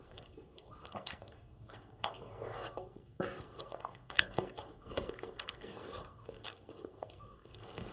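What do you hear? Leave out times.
Close-miked chewing and biting of a mouthful of rice and chicken curry eaten by hand, with many irregular sharp wet mouth clicks and small crunches.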